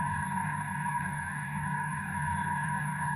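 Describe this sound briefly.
Tractor engine running at steady revs with a steady whine, holding the same pitch throughout.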